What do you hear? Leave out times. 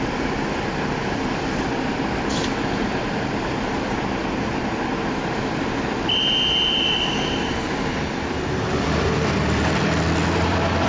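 Heavy trucks' engines running amid steady road traffic noise.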